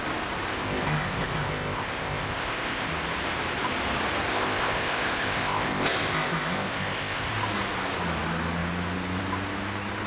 Corner of Alexandra Parade and Nicholson St - Part 4 of peculiar places exhibition by Urban Initiatives; landscape architects and urban design consultants
urban initiatives, landscape architecture, peculiar places
19 August 2010, 09:39